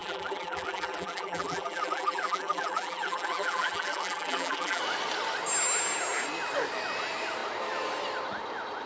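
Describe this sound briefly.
Siren yelping.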